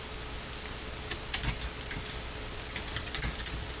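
Computer keyboard keys being pressed: irregular light clicks, some in quick pairs, over a faint steady hum.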